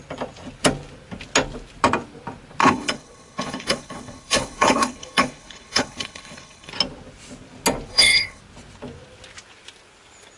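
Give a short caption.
Irregular metallic clicks and knocks of hand and spanner work on a car's steering tie rod, as the tie rod end is being taken apart.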